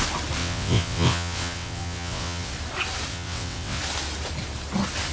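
Dry leaf litter rustling and crackling as a Formosan rock macaque walks and picks through it, with a few brief soft thumps near the start and about half a second in.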